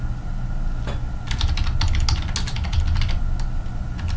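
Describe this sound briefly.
Typing on a computer keyboard: a few scattered key clicks.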